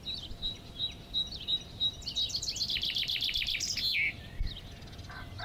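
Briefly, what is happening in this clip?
Birds singing.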